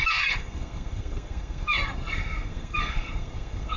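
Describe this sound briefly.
A group of jackdaws calling: many short, sharp 'chack' calls in quick runs of two to four, overlapping from several birds.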